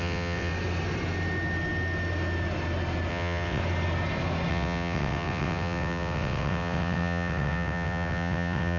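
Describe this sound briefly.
Column of tracked armoured vehicles, K21 infantry fighting vehicles and K2 tanks, driving past with their heavy diesel engines running: a steady low rumble with a high whine held throughout.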